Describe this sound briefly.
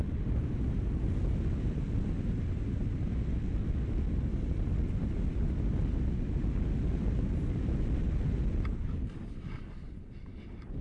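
Wind buffeting an action camera's microphone in paraglider flight.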